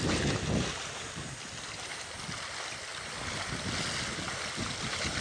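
Wind buffeting the microphone in low gusts for about the first second, then a steady rush of wind and sea waves.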